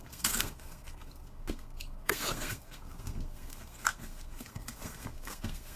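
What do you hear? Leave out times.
Sealed cardboard trading-card case being cut and torn open, with a few short scraping strokes through the tape and packing and light handling of cardboard.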